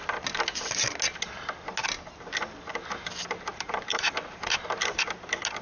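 Socket wrench backing out a screw from a garage door opener's drive shaft assembly: a run of quick, uneven metal clicks and ticks, several each second.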